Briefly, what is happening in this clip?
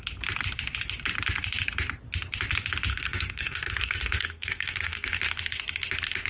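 Fast typing on a Mode SixtyFive mechanical keyboard fitted with pre-lubed HMX Gachapon linear switches (fiberglass-rich nylon bottom housing): a deeper keystroke than a typical clacky HMX switch, with a slightly bright bottom-out.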